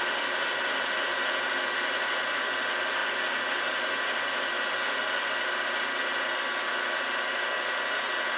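Milling machine running steadily with a boring head taking a boring cut in a cast base: an even motor and drive whine with several held tones.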